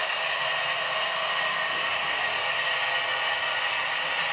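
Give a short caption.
Gauge 0 model train running during a Köf shunting locomotive's shunting move: a steady whirring, rushing noise of the small motor and the wheels rolling on the rails.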